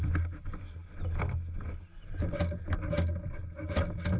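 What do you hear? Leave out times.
Loud, uneven rumble of wind and handling noise on a body-worn camera on the move.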